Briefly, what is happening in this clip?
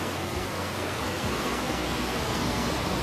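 Waves breaking and washing up a sandy beach.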